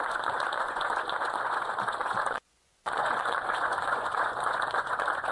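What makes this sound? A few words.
applause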